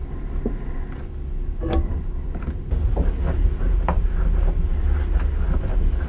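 Small clicks and taps of a sculptor's fingers and a small pointed tool working on a painted figure, growing more frequent in the second half, over a low steady room hum.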